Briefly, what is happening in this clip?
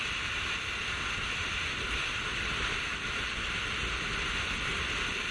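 Steady rush of wind and road noise buffeting a roof-mounted GoPro on a car travelling at speed; the hiss is even throughout, with no distinct engine note above it.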